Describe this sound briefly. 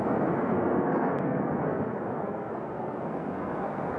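Sukhoi Su-35 fighter jet's engines heard in flight.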